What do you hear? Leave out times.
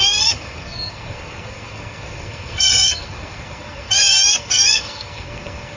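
Osprey calling.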